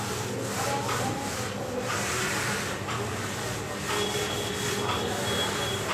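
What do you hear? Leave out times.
Board eraser rubbing across a whiteboard in faint, repeated wiping strokes.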